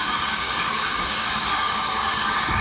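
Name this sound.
steam locomotive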